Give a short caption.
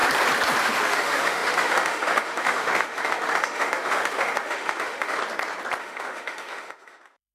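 Audience applauding, many people clapping together.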